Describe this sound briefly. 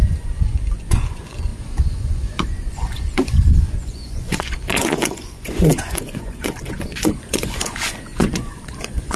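Irregular sharp clicks and knocks over a low rumble.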